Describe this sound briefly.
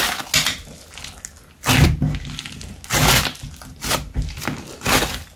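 Hands squeezing, folding and pressing a thick clay slime studded with beads and charms, giving a string of separate crackly, squishy bursts.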